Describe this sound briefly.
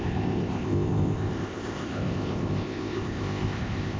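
Fire brigade vehicles on an emergency run: engine and road noise, with an engine note rising and falling as a vehicle moves off.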